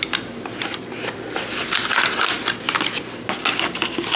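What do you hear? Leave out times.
Handling noise.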